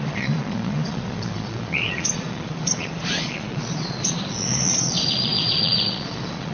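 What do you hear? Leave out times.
Bird chirps and calls repeating in a loop.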